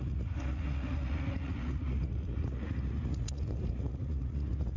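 Wind buffeting the microphone over the distant steady rumble and hiss of an Airbus A220's Pratt & Whitney PW1500G geared turbofans as the jet taxis. A faint low hum sinks slightly in pitch and fades out in the first couple of seconds.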